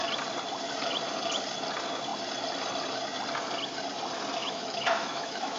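Motorised infant swing running: a faint steady hum under a soft hiss, with a single click a little after four and a half seconds in.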